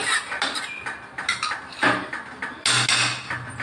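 Metal ladle stirring thick curry in an aluminium pressure cooker, knocking and scraping against the pot's side about five or six times, the loudest knock a little before three seconds in.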